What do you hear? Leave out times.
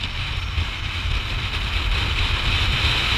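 Wind rush buffeting the microphone of a camera riding on a moving Yamaha NMAX scooter: a steady low rumble under a hiss that swells and eases.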